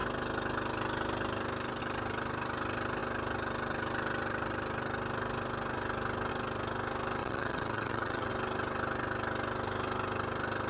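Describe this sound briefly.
Engine of a motorized outrigger boat (bangka) running steadily under way, with water rushing and splashing past the hull.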